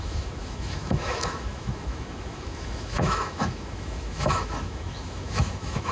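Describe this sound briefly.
A large cleaver-style knife slicing an orange and striking a wooden cutting board: about six sharp knocks at uneven intervals.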